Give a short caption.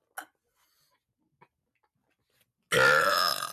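A teenage boy's deliberate, forced burps.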